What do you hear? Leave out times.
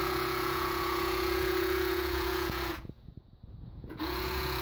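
Graco X-Force HD handheld battery-powered airless sprayer spraying epoxy primer: its piston pump runs with a steady hum under the hiss of the spray.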